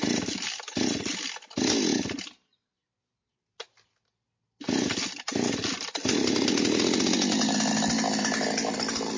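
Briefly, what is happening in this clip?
Ogawa Pro two-stroke petrol chainsaw being started for a test run.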